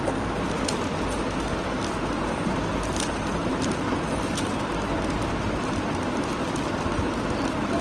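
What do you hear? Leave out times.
A plastic 3x3 puzzle cube being turned by hand, its layers giving short, scattered clicks over a steady hiss and hum.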